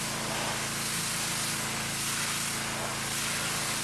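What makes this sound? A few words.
pressure washer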